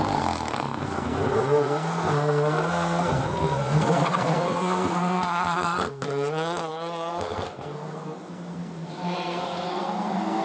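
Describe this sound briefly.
Rally car engines at full throttle, one car after another, the engine note climbing and dropping with each gear change and lift.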